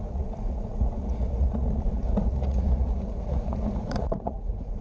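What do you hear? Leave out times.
Gravel bike tyres rolling over a gravel road, a steady low rumble and crunch with wind buffeting the microphone.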